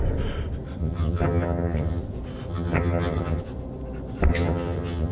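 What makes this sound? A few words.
thumps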